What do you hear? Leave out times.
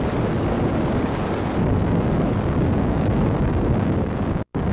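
Steady rush of freefall wind over a skydiving camera's microphone.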